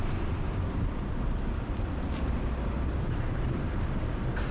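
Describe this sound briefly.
Car driving through city traffic: a steady low rumble of engine and road noise, with a few short clicks.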